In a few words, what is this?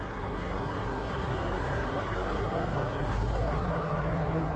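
tractor engine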